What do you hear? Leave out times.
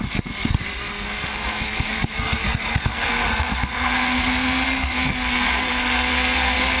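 Sportbike engine heard from the rider's seat while cruising, its pitch climbing slowly under throttle and dropping back several times, over a steady rush of wind and road noise.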